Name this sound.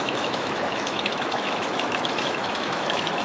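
water spout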